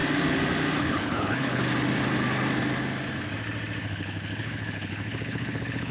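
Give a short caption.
Ducati motorcycle engine running as the bike cruises along a road, heard from the rider's seat with wind and road noise.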